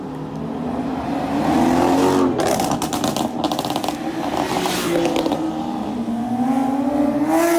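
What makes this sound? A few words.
car engine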